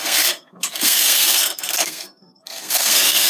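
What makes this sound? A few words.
knitting machine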